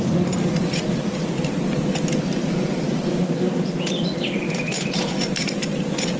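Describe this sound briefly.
Small clicks and light rattles of fishing tackle, a float and swivels, being handled while a knot is tied in thick monofilament line, over a steady background hiss.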